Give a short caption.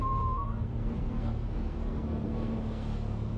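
Boat engine running steadily at trolling speed, with wind buffeting the microphone and water rushing past the hull.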